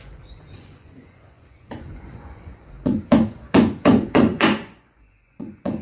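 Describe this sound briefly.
Steel hammer striking a blue plastic drum panel laid on the floor.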